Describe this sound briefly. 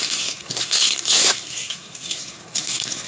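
Subway sandwich wrapping paper being torn and crinkled by hand, in repeated irregular bursts of ripping and crumpling with short pauses between.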